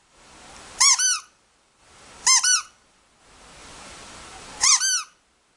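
A squeaky toy squeezed three times, each squeeze giving a quick high double squeak that rises and falls, with a soft hiss of air before each.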